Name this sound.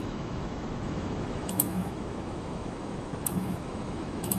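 computer clicks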